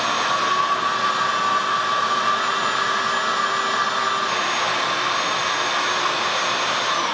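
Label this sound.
shop vac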